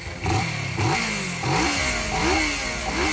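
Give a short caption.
Kawasaki motorcycle engine, standing still, revved in about six short throttle blips, each rising and falling in pitch.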